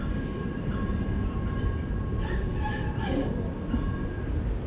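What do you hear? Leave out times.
Light rail train running close by.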